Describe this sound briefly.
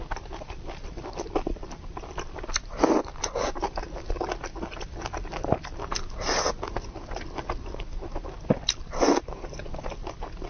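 A person eating close to the microphone: chewing and biting mouthfuls of food lifted with chopsticks.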